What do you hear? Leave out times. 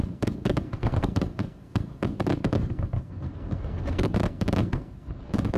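Fireworks going off in rapid, unbroken succession.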